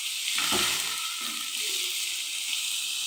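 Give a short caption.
Chopped onions sizzling steadily in hot oil in a nonstick frying pan as green chillies and curry leaves are stirred in, with a few scrapes and knocks of a wooden spatula against the pan.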